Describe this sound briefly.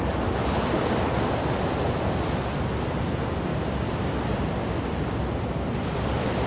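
Small waves washing in over a flat sandy beach, a steady surf hiss that swells and fades in slow rolls.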